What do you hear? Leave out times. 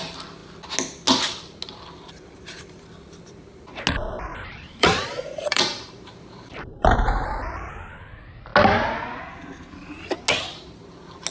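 Fingerboard tricks on a hard tabletop and a small plywood ramp: irregular sharp clacks of the little deck popping and landing, with short stretches of the wheels rolling across the surface between them.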